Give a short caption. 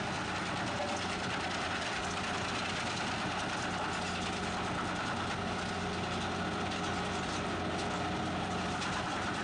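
Lippel RAPTOR 900 wood chipper with a 318 HP diesel engine, running under load as it chips recycled pallet wood, giving a loud steady heavy engine drone over a grinding hiss.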